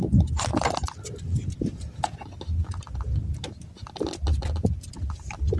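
A quick, irregular run of light clicks and taps over a faint low steady hum.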